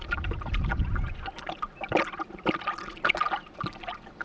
little mics placed amongst the boards of bridge